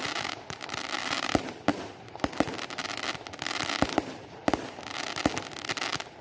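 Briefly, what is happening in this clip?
Fireworks display.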